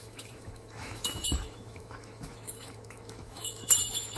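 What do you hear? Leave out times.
Two dogs, a red-and-white Siberian husky and a white dog, play-fighting and mouthing each other: irregular scuffling and a few soft thumps, with short jingling bursts from their collar tags several times.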